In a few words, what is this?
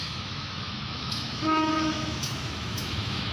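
diesel locomotive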